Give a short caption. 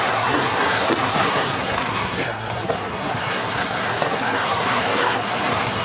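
Boat under way: a steady engine hum under water rushing and splashing along the hull, with wind buffeting the microphone.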